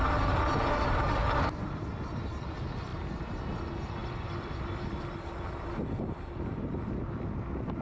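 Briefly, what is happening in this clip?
Riding noise from a fat-tyre e-bike: wind rushing over the microphone along with the hum of the wide tyres rolling on pavement.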